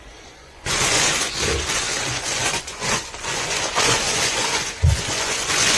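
Clear plastic bag crinkling and rustling as it is pulled off a subwoofer driver, starting about half a second in, with a dull thump about four and a half seconds in.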